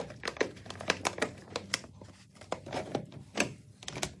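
Disposable plastic paint mixing cups and lids being handled and fitted together: irregular light plastic clicks, taps and crinkles, several a second.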